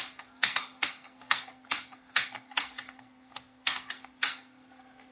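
The Commodore 2002 monitor's front composite / separate / RGB selector switch being clicked back and forth over and over, about two sharp clicks a second with a short pause partway, working freshly sprayed contact cleaner into its dirty contacts, the cause of the picture instability.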